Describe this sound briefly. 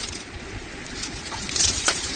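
Small fire of dry twigs and grass crackling.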